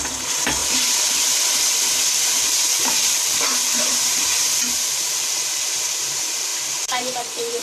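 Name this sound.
frying food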